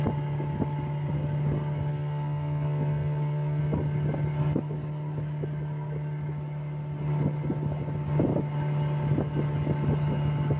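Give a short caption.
A tour boat's engine running at a steady, unchanging pitch, with water slapping against the hull now and then and some wind on the microphone.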